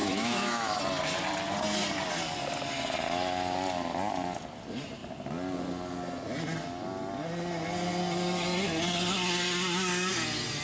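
Small minicross motorcycle engine revving up and down as the bike rides a dirt motocross track, pitch rising and falling with the throttle. It gets loudest about eight and a half to nine and a half seconds in, then drops away.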